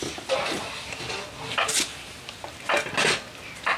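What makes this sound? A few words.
glass tapping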